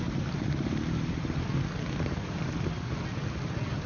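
Trials motorcycle engine running as the bike climbs over the rocks of a stream bed.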